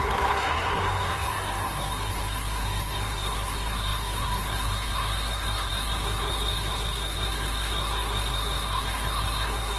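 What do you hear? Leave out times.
Ingersoll Rand R185 portable air compressor's four-cylinder diesel engine starting.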